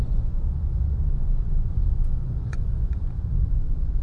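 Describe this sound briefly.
Steady low engine and road rumble heard from inside a car cabin as the car moves off a ferry deck.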